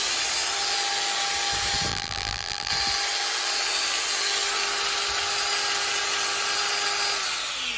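Brushed universal motor of a Sencan 220 V power tool running at full speed with a steady whine, then switched off near the end and spinning down with falling pitch. Its carbon brushes are sparking, which the seller points out as the machine's fault.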